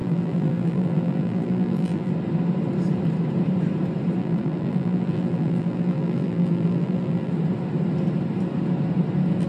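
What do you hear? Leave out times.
Steady cabin roar of a Boeing 777-300ER on approach with flaps extended: airflow and GE90 engine noise heard from inside the cabin, a low even rumble with a faint steady hum over it.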